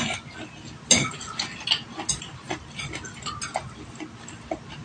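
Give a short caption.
Close-up eating of instant noodles with chopsticks: faint chewing and slurping, broken by many short, irregular clicks and smacks.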